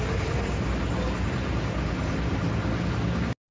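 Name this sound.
city ambience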